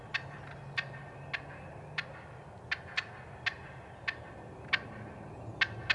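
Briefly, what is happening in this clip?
Wild turkey hen cutting: short, sharp clucks popped off irregularly, often two or three in quick succession, about thirty in all. It is the aggressive call of an excited hen looking for an unfamiliar hen in her area.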